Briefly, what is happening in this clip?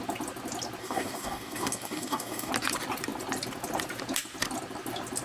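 Glass demijohns of red grape must in active fermentation, giving a continuous fine crackle of fizzing and bubbling as carbon dioxide rises through the must and escapes through the water airlocks.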